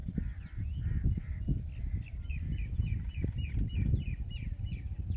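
Rose-ringed parakeet calling: a few evenly spaced calls, then a quicker run of short falling notes about three a second, ending in some sharp downward sweeps. A loud low rumble of wind on the microphone runs underneath.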